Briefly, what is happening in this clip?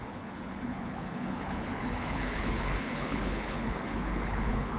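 Steady outdoor noise.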